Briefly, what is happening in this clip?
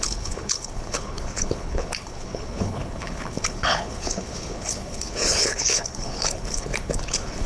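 Close-miked biting and chewing of soft boiled offal dressed in sauce: a steady run of wet mouth clicks and smacks.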